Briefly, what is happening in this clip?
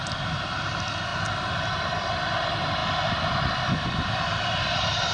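Claas Lexion combine harvester running while cutting and threshing wheat: a steady dense drone of engine and threshing machinery, growing a little louder as it comes closer.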